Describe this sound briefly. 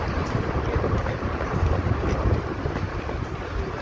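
Wind buffeting the microphone of a camera riding on a slowly moving vehicle, over a low, steady rumble of the vehicle and its tyres.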